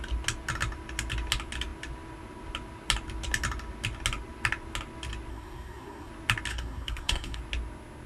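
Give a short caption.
Typing on a BM43 40% mechanical keyboard fitted with Ms Piggy switches: a fast, continuous run of key clacks in bursts with short pauses.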